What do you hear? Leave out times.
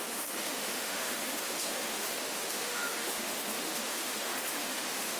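Steady rain falling on tree foliage, an even, unbroken hiss, with a few faint short chirps scattered over it.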